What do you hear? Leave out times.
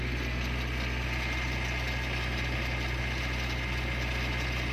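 Kubota combine's diesel engine running steadily at idle.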